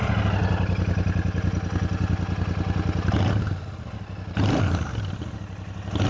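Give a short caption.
Royal Enfield Shotgun 650's air- and oil-cooled 648 cc parallel-twin engine heard through its twin side-exit mufflers.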